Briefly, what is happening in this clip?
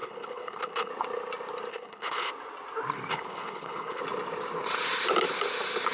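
Scuba diver breathing out through a regulator underwater.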